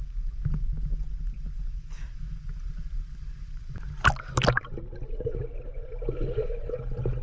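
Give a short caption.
Lake water heard through a waterproof action camera as swimmers move underwater and at the surface: a muffled, churning low rumble with sloshing.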